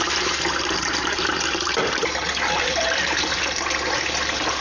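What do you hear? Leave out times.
Tap water running into a sink while dishes are washed.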